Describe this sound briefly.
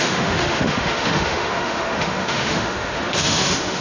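Construction-site din on a rebar deck: a steady mechanical background with irregular metallic clinks and clanks of steel reinforcing bar being handled and tied.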